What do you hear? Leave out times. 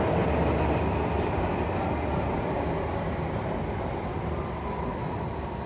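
Alstom C830 metro train running, heard from inside the passenger car: a steady rumble of wheels on rail and rushing air.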